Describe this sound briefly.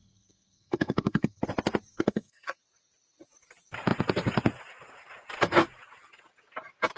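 Rubber mallet tapping ceramic floor tiles down into a wet mortar bed, to seat and level them.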